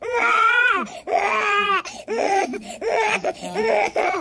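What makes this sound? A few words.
baby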